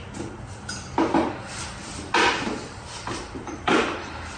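A few sharp metal clunks and knocks as the swing arm and its axle are worked back into the pivot of a Sur-Ron electric dirt bike.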